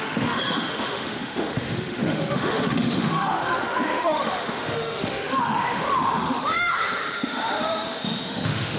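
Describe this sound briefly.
Basketball being dribbled and bouncing on a hardwood gym floor during play, with shouting voices of players and spectators echoing in a large hall.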